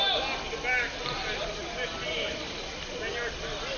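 Background chatter of several people's voices talking over one another, over a steady noisy rumble from an open microphone.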